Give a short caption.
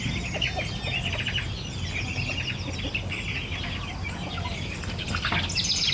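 A flock of young chickens peeping and chirping.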